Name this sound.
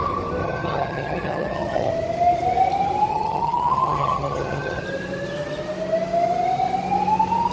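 siren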